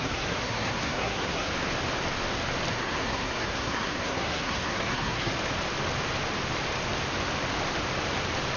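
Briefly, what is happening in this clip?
Steady rain sound, an even unbroken hiss with no change in level, used as the masking track of a subliminal recording.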